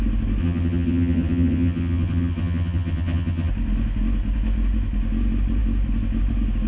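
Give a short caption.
Honda CBR900RR Fireblade's inline-four engine idling steadily while its carburettors are being balanced.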